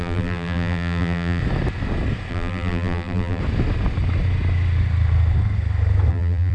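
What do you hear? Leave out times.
Motorcycle engine running at steady speed while riding, with a constant low hum that varies a little, under a rush of wind and road noise.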